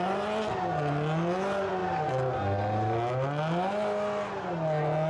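A car engine revving up and down again and again, its pitch swelling and falling about every second and a half.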